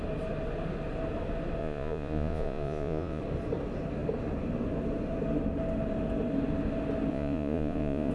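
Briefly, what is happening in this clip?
Alstom Citadis 402 tram running, heard from inside the car: a steady rumble of wheels on rail with the electric traction drive's whine.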